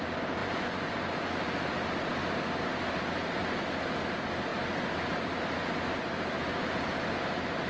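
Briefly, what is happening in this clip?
Sightseeing boat under way at steady cruising speed: a constant engine drone with a faint steady hum, mixed with the rush of water and air.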